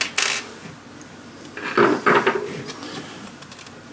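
Light clicks and knocks of hands and a tool working the metal-and-plastic extruder and stepper motor assembly of a small 3D printer, with a louder short clatter about one and a half seconds in.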